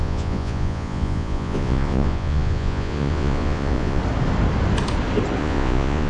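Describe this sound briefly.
Road traffic going past, with wind rumbling on a GoPro's microphone as the bicycle rides along.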